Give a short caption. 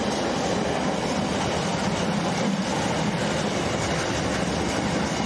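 Intermodal container freight train rolling past, its wagon wheels rumbling and clacking over the rails.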